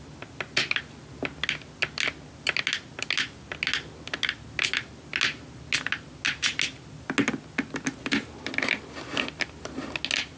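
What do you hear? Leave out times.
Long fingernails tapping on a hard, glossy plastic face mask.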